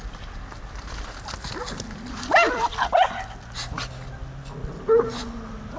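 A dog barking during play: a few short, sharp barks, the loudest about two and a half seconds in and another at the end.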